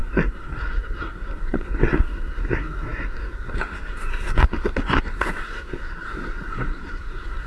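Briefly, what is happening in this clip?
Jeepney ride heard from its roof.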